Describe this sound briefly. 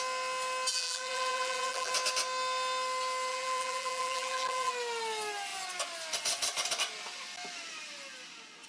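Cordless impact driver driving screws into pine boards.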